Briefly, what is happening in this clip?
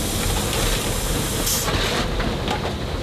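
Durango & Silverton K-28 steam locomotive No. 476 running with a loud, steady hiss of steam.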